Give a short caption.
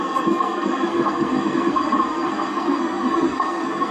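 Navien NCB combi boiler running with its burner lit, a steady hum of combustion and fan noise.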